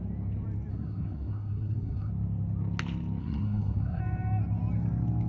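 A single sharp crack about two and a half seconds in, with a brief ringing tail, typical of a metal baseball bat hitting a pitched ball, followed by a voice calling out over murmuring spectators.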